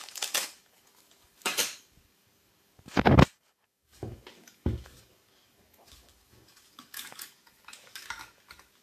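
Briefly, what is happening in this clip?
Hands handling a Parkside PSTK 800 A1 jigsaw and clear plastic: irregular crinkling and rustling, with a few sharp knocks and clicks of the tool's plastic body and base plate against the table.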